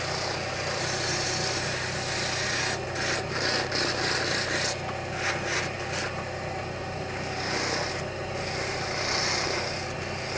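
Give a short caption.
Handheld rotary tool with a small sanding drum sanding a Manchurian walnut figurine. A steady motor hum sits under a rasping scrub that swells and eases as the drum is pressed on and moved over the wood.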